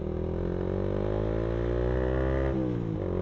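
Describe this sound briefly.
Suzuki Satria F150's fuel-injected single-cylinder engine running through an R9 Mugello racing exhaust, accelerating through the gears: the exhaust note climbs in pitch and drops back at each upshift, several times over.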